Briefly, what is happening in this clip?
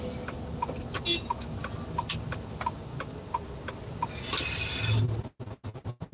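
Inside a semi-truck cab.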